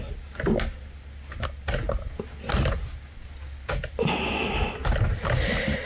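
Handling noises: scattered light clicks and knocks, spread irregularly through the stretch, with a soft rustling from about three and a half seconds in.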